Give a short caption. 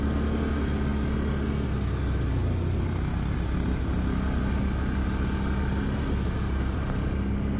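ATV engine running at low speed on the move, its pitch rising and falling gently with the throttle, over a steady low rumble.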